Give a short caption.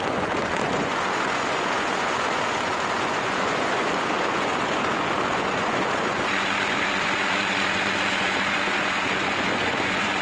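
Helicopter engine and rotor noise heard from inside the aircraft: a steady, loud rush.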